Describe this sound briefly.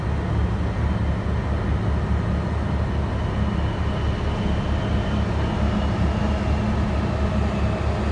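Freightliner Class 66 diesel locomotive running as it hauls a freight train through the station, its two-stroke V12 engine throbbing steadily.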